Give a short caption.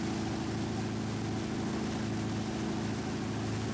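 Motorboat engine running steadily at towing speed, an even low hum with no change in pitch, over a steady rushing hiss.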